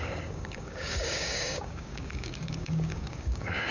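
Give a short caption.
A person eating roasted duck: a handful of sharp breaths or sniffs.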